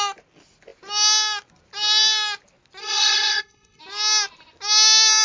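Newborn lamb bleating repeatedly: six high, steady-pitched bleats, about one a second.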